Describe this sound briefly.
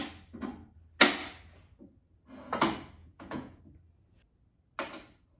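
Square steel tubing being shifted and set down on a steel welding table top: a string of separate clanks, knocks and scrapes of steel on steel, some sharp and some drawn out, with short pauses between them.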